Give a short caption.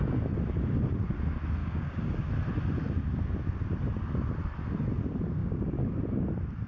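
Jelcz 120M city bus running in street traffic, heard through heavy wind rumble on the microphone.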